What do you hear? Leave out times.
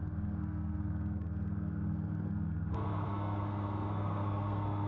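Xenon gyroplane's engine and pusher propeller droning steadily, heard from inside the enclosed cabin.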